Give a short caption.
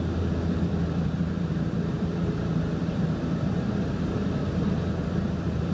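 Cabin drone of a de Havilland Canada DHC-6-300 Twin Otter in cruise: its two Pratt & Whitney PT6A turboprop engines and propellers running steadily, a deep hum over loud even noise, heard from inside the cabin.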